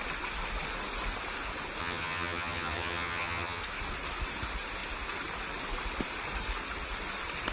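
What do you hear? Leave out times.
Small forest stream running steadily over stones.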